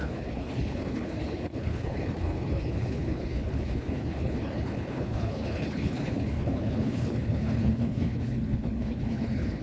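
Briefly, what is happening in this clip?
Intermodal freight train's well cars rolling past: a steady rumble of steel wheels on rail, with the clickety-clack of wheels over rail joints and occasional sharp clicks.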